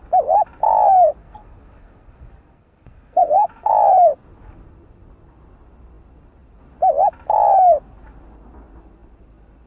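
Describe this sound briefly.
Spotted dove cooing.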